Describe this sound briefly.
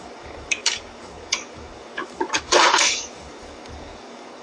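Tools and metal bike parts clinking and knocking as a rear shock is being refitted. There are a few scattered single knocks.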